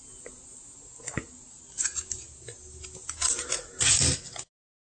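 Coins in plastic flips and cardboard holders being handled and set down on a table: scattered soft plastic crinkles and light clicks, with the loudest, a brief rustle, about four seconds in.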